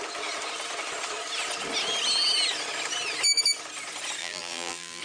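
Parade street sound played back at four times speed: squeaky, chipmunk-like voices over a sped-up hum of passing car engines, with a brief sharp clatter about two-thirds of the way in.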